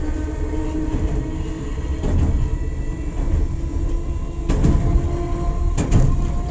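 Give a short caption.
Enoden electric train running, heard from inside the carriage: a steady rumble with a motor and gear whine that rises slowly in pitch as the train gathers speed.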